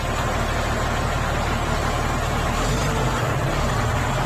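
Komatsu motor grader's diesel engine idling steadily without throttle, with a brief swell about three seconds in.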